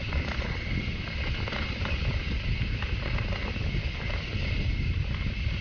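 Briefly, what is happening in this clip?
Mountain bike descending a dirt forest trail: tyres rolling over dirt and roots, with dense rattling and clicking from the bike over the bumps.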